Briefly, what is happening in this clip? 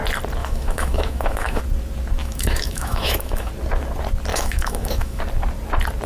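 A person chewing a mouthful of luchi and spicy chicken curry, with irregular wet smacks and soft crunches of the bread between the teeth.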